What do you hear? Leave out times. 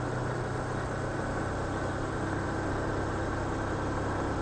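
Small motorcycle engine running steadily while being ridden.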